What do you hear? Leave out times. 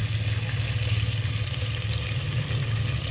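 Cumin seeds and green cardamom pods sizzling steadily in hot oil in a steel pot as the spices toast, with a low steady hum underneath.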